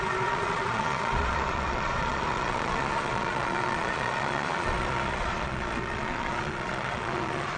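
Claas Arion 650 tractor running steadily under load as it pulls a Maschio Gaspardo MTE precision planter through the field, a dense machine noise with a steady whine over it.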